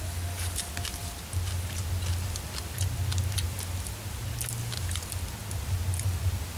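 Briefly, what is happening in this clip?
Boiled mud crab shells and claws being cracked and picked apart by hand: scattered sharp cracks and clicks, with crinkling of the food wrapping. A steady low rumble runs underneath and is the loudest sound.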